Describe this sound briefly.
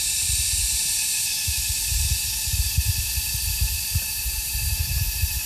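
Forest ambience: a steady high hiss with several steady high-pitched whining tones from insects, and a low rumble that comes and goes.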